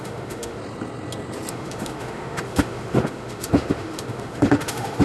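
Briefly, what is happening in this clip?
Hands smoothing and pressing a sheet of dough on a metal baking tray.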